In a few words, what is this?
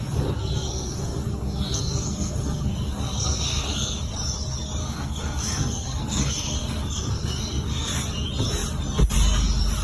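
paintbrush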